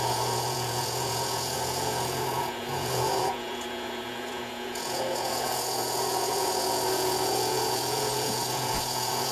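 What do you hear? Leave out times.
Mini lathe running with its motor humming while a lathe tool scrapes and cuts the spinning wood ring blank, the rasping cut breaking off briefly a few times.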